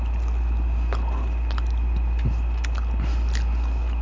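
Close-miked chewing of food: scattered soft, wet mouth clicks and smacks, over a steady low electrical hum.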